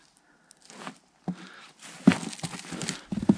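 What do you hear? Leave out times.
Boots crunching in fresh snow on a plank boardwalk.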